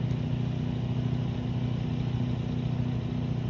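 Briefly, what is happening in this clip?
Timbery band sawmill's small petrol engine idling steadily, left running between cuts.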